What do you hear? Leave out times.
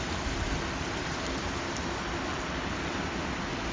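Small rock waterfall splashing steadily into a pond, running full after rain.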